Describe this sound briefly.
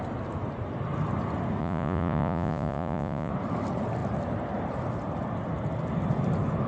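Distant rumble of a Boeing 777-300ER's GE90 jet engines as the airliner rolls along the runway.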